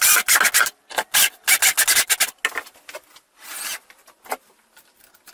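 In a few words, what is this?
cordless drill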